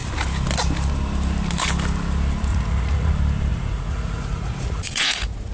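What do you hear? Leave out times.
Dry bamboo leaf litter and twigs crunching and snapping underfoot and under hand, in about six sharp cracks.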